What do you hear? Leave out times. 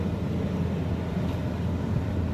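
Yanmar AW82V combine harvester's diesel engine running steadily as the tracked machine backs down onto a steel barge.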